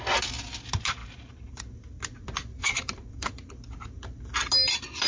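Sharp metal clicks and clinks of an Arrow T50P staple gun's steel body and side cover being handled and fitted back together. The clicks come irregularly, with a quick cluster near the end that rings briefly.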